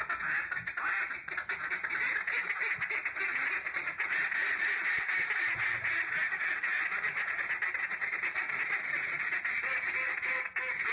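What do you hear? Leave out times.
Banded Honey Badger duck call blown in a continuous run of mallard-style quacking.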